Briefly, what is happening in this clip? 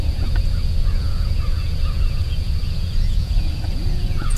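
Wind rumbling on the microphone throughout.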